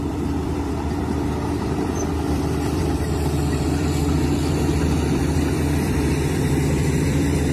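Crawler bulldozer's diesel engine running steadily under load as its blade pushes soil, a constant low drone.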